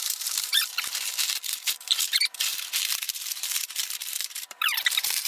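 Stiff clear plastic clamshell packaging crackling and crinkling as it is pried apart and pulled off a statue, with short plastic squeaks about half a second in, again midway and near the end.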